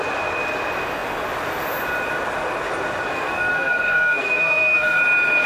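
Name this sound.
freight train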